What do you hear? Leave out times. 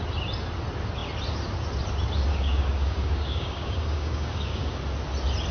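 Birds chirping in many short, scattered calls, over a steady low rumble.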